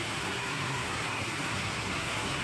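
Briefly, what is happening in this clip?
Water rushing steadily over a stepped concrete weir, a loud even wash of white water. The stream is running in heavy flow, perhaps swollen by rain.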